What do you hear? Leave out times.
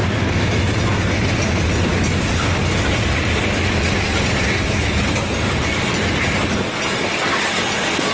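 Freight cars rolling past, steel wheels clacking over rail joints.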